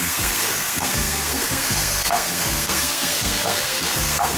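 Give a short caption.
Beef, peppers, onions and mushrooms sizzling in a hot nonstick wok on high heat as they are tossed and stirred with a slotted plastic spatula. Scrapes and knocks of the spatula on the pan come now and then.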